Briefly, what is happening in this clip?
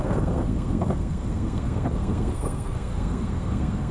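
Motorcycle ridden at a steady speed: its engine and road noise run under a constant low rumble of wind across the microphone.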